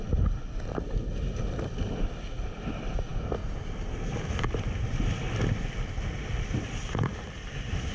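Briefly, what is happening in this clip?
Hobie Cat 16 catamaran sailing fast: a steady rush of water along the hulls and wind buffeting the microphone, broken a few times by sudden loud hits as the boat meets waves.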